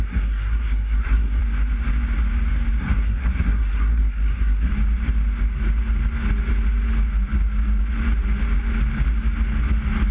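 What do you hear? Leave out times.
Skoda Forman car driving at a steady pace, its engine running evenly under a heavy low rumble of road and wind noise.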